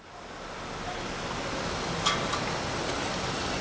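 Steady outdoor street noise, a rushing traffic hiss, fading in over the first second. There is one sharp click a little over two seconds in.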